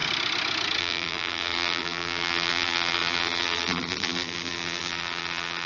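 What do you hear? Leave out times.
Farm tractor's diesel engine running under load as it works a front dozer blade.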